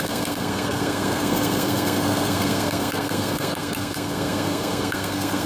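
Small, sharp clicks and ticks from the little scissors of a Victorinox Huntsman Lite Swiss Army knife being scrubbed with a toothbrush: a quick run of them about two and a half seconds in and one more near the end, over a faint steady hum.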